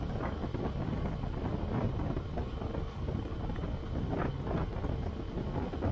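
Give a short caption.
Motorcycle on the move: engine running under a steady rush of wind on the microphone.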